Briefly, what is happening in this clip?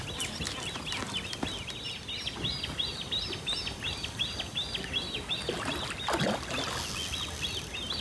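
Bird chattering: a continuous rapid string of short high chirps.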